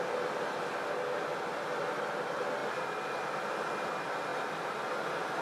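Vacuum cleaner running steadily, a loud even whoosh as its hose pulls in fog and fills a large plastic bag with air.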